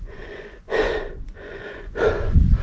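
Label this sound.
breathing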